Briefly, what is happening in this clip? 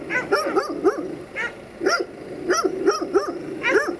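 A dog barking repeatedly.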